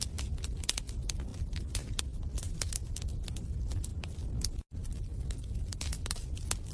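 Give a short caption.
Wood fire crackling and popping in a fireplace, a steady stream of small snaps over a low rumble.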